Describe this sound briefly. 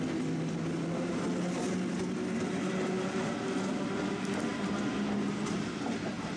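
Tait 'Red Rattler' electric suburban train running along the platform.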